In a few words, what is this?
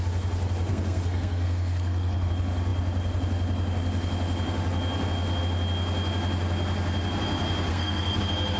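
locomotive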